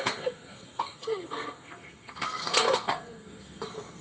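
Metal chains of a playground swing clinking and knocking irregularly as the swing moves, with a few short pitched squeaks.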